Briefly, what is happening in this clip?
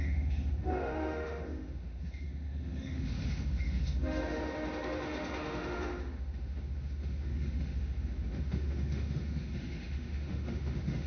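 CSX freight train passing, its diesel locomotives running with a steady low rumble while the lead unit's air horn sounds five blasts: three long, one short, one long, the last four in the long-long-short-long pattern sounded for a grade crossing. After the horn stops, the rumble and clack of tank car wheels on the rails carry on.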